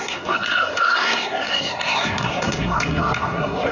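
Several voices shouting and calling at once, overlapping and not clearly made out, with a few sharp claps or knocks among them.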